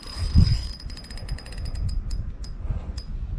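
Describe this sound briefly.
Fishing reel being cranked and its drag clicking in spells while a hooked smallmouth bass pulls line, with a thin high whine in two long stretches and a few low knocks from handling the rod.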